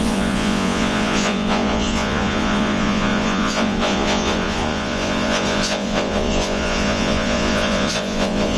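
Power punch press running with a steady motor hum, its ram stamping through a sheet of old tyre rubber in irregular sharp strokes, about one every second or so, cutting out motorcycle drum rubber pieces.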